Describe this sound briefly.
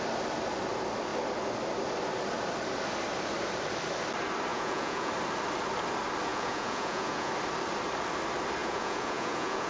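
Shrink-wrapping packaging machine running: a steady, loud rush of air and machine noise from its heat tunnel.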